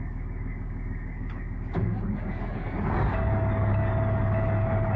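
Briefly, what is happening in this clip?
Caterpillar C-15 diesel of a 2007 Peterbilt 379 starting from cool.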